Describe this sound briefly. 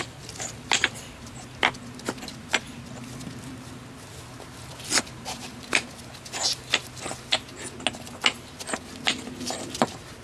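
Bricks clacking and knocking against one another as they are stacked by hand, a long run of irregular sharp clinks.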